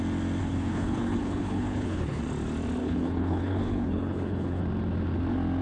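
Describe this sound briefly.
Honda Dax's 150cc single-cylinder engine running under way at steady revs, the pitch dipping and climbing back up several times as the throttle and gears change.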